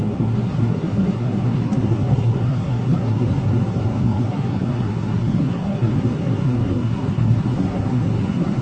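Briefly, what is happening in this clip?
Steady drone of a Boeing 777-300ER airliner heard inside the cabin during descent: engine and airflow noise, low and even, with no change in level.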